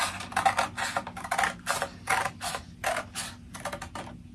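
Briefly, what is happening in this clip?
Scissors cutting black paper.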